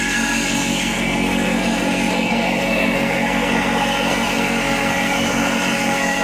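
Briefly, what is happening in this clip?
Compact tractor's engine running steadily with an even, fast pulse, under load as its front-end loader bucket pulls English ivy roots out of the ground.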